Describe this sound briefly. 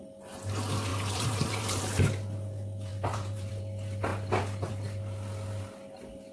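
A frying pan clattering against the sink in a few loud knocks.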